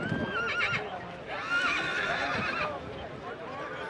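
A horse whinnying: a short high call near the start, then a longer, quavering whinny from about one and a half to three seconds in.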